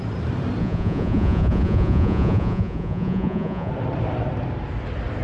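Street traffic: a motor vehicle's engine grows louder and passes, loudest about one and a half seconds in, over steady city street noise.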